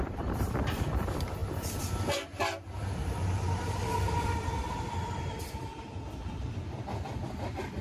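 Union Pacific diesel freight locomotives passing close at speed, followed by double-stack container cars, with a loud steady rumble of engines and wheels on the rails.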